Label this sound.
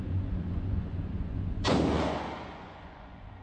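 gunshot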